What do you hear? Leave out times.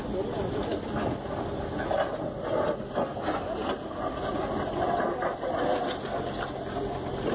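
Backhoe loader's diesel engine running steadily while its bucket digs in a muddy canal, with knocks and scrapes as the bucket works among stones and broken cement slabs. Voices talk over the machine throughout.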